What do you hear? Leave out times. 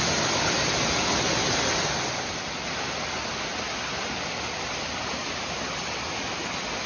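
Steady rush of falling water from a waterfall.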